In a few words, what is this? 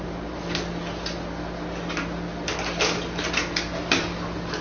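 eating and bottle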